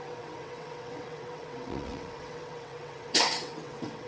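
Kitchen work sounds over a steady background hum: a soft thud near the middle, then a sharp clatter of kitchenware about three seconds in and a lighter knock just after.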